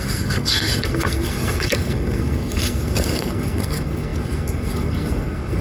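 A few soft paper rustles and light clicks in the first half, as a page of a picture book is turned, over a low steady room hum.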